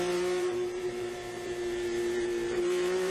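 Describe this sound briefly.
BMW M1 race car's straight-six engine heard from the cockpit under hard acceleration.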